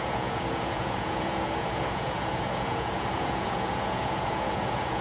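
Hot air rework station blowing steadily, a constant airy hiss with a faint fan hum, as it heats a Galaxy S4 motherboard to solder on a replacement power IC.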